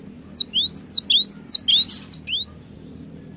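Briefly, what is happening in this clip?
Cinereous tit singing.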